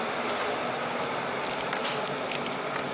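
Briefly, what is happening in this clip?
A cupboard being opened and a coffee-mix pouch and a chocolate box being taken out and put down on a counter: scattered clicks, knocks and crinkles over a steady hiss.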